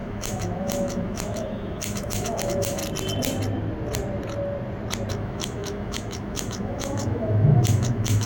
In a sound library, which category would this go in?
Soundscapes > Indoors